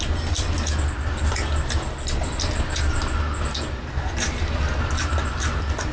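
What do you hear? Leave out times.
Close-miked eating by hand: wet smacks, clicks and chewing of rice and egg curry.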